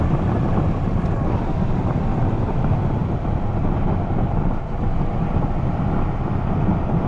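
A 2016 Yamaha XSR900's three-cylinder engine running at a steady cruise, heard on board the moving bike and mixed with rushing wind on the microphone.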